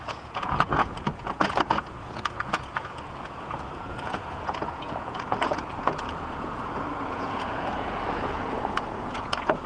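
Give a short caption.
Clicks, knocks and rattles of a Honda Accord's plastic air filter housing cover being lifted and the air filter handled.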